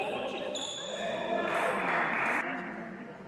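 Voices talking in the background while a table tennis ball bounces, clicking on the table and paddle.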